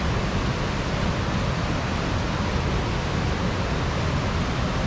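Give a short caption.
Waterfall plunging into a rocky pool, with creek water rushing over stones: a steady, unbroken rush of water.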